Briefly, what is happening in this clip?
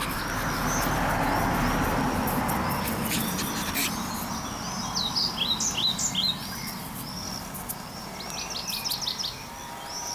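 Several songbirds chirping and singing over and over.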